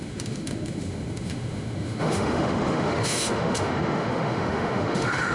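A knife working bamboo strips: light taps and scrapes, then a short, louder shaving stroke about three seconds in. From about two seconds in there is a steady rushing noise, and a crow caws once near the end.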